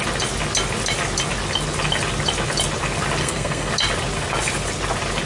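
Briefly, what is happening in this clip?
Light clicks and taps of porcelain dishes as cooked greens are moved from one plate onto a small dish, over a steady low hum and a soft crackle, typical of a pot simmering on the stove.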